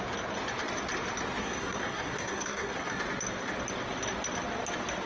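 Round-bottle labeling machine running steadily, with frequent small clicks and clinks of amber bottles knocking together and against the guides as they feed along the conveyor; one sharper click about three and a half seconds in.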